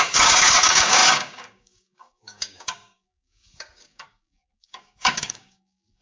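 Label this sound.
impact wrench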